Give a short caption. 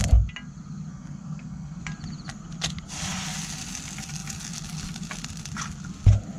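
Eggs frying in hot oil in a pan on a portable gas stove: steady crackling and spitting.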